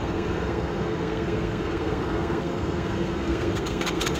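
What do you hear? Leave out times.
Original Prusa XL 3D printer running, its stepper motors making short pitched chirps. After a sudden cut comes a steady mechanical hum.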